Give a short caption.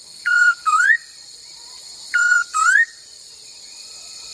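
Laughingthrush (khướu) whistling the 'bắt cô trói cột' phrase.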